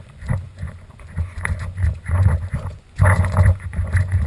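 Walking sounds: footsteps on a dirt path, with the knocking and rattling of the carried paintball marker, a few thumps a second and busiest about three seconds in.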